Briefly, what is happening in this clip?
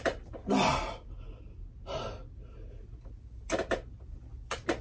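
A man's hard, straining breaths of exertion.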